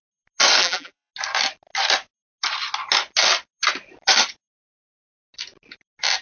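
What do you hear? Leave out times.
Plastic LEGO bricks clicking and clattering as hands pick through a loose pile of pieces, in quiet runs of short clicks.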